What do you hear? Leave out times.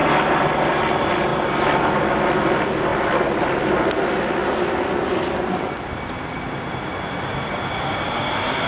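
Hudson-Bergen Light Rail electric train (Kinki Sharyo light rail car) moving through a station. A steady electric hum gives way to a motor whine that shifts in pitch, over a continuous rumble of wheels on rail.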